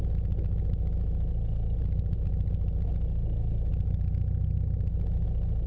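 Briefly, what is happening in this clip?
Sport-compact car engine heard through a body-mounted camera.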